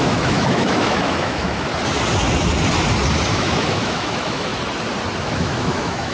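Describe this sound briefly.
Small sea waves breaking and washing up the shore in a steady wash.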